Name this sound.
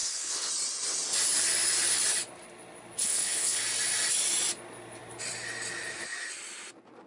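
aerosol spray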